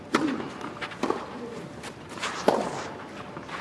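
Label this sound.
tennis rally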